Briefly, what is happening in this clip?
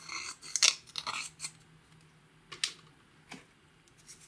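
A plastic spatula scraping and crumbling pressed powder eyeshadow out of its plastic compact: irregular bursts of dry, scratchy scraping broken by light clicks and taps.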